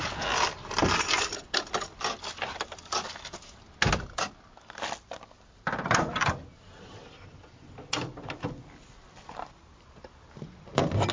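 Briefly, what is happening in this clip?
A run of separate clicks, knocks and short rattles as a 1959 Citroën 2CV is readied for hand-cranking: the ignition key is worked with its key bunch jangling, and the metal starting crank is taken from its clips under the bonnet. The engine is not yet running.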